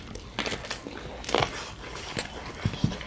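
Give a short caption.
Close-up mouth sounds of two people eating chicken biryani with their hands: chewing, lip-smacking and biting as a run of short wet clicks.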